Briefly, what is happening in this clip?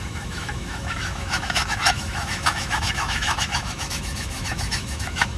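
Rubber spatula scraping softened food residue out of a frying pan: a run of short scraping strokes and light clicks.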